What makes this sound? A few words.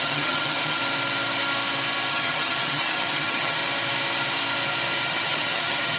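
CNC router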